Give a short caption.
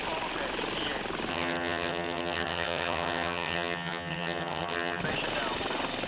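Steady, loud helicopter engine and rotor noise heard from inside the cabin, with indistinct voices and radio chatter buried in it.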